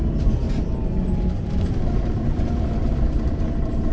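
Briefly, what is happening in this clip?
Mercedes-Benz O 530 Citaro city bus engine accelerating.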